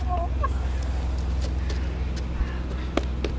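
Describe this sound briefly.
Hens pecking food from a small plastic tub and the dirt around it, their beaks making irregular sharp taps. A couple of soft clucks come early on.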